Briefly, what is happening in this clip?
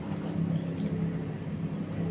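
Metal spoon clicking and scraping against a plate at irregular intervals as a person eats, over a steady low hum.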